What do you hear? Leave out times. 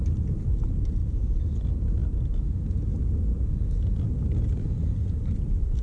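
Wind buffeting the microphone, a steady low rumble, with a few faint clicks from a hook and pliers being handled.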